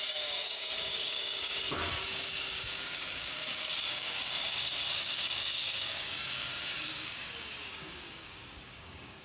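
An electric power tool running loud and high-pitched, then switched off about five and a half seconds in, its motor whine falling in pitch as it spins down.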